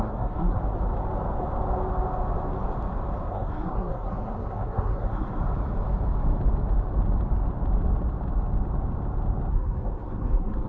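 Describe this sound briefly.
Steady road noise from a car on the move, heard from inside the cabin: a continuous low rumble of tyres and engine.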